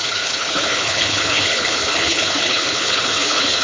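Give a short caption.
Cordless impact driver with a spade bit boring into bengkirai hardwood to recess a hole for a bolt head. A few short trigger blips come first.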